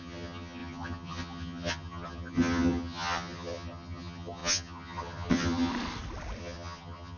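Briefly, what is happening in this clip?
Irregular splashes on a tilapia pond as handfuls of feed pellets are thrown onto the water, about a dozen separate splashes, some sharp and some longer and smeared.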